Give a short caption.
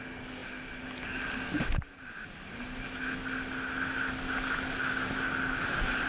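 Jet ski engine running at low speed.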